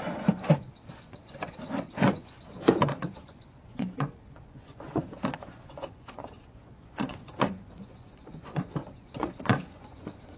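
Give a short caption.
Hands handling plastic hoses, clips and wiring in a car's engine bay: irregular clicks, taps and light rattles, a dozen or so spread unevenly through the stretch.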